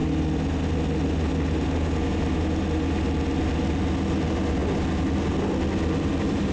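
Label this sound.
race car engine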